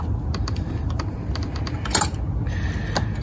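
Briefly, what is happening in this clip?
Pliers clicking and tapping against a car battery terminal clamp as the bent clamp is worked back into shape so it will crimp tighter: a run of light ticks.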